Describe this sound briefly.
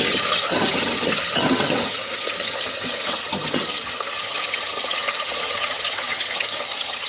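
Chopped onions, curry leaves and dried red chillies sizzling in hot oil in a kadai, a tempering (tadka) being fried.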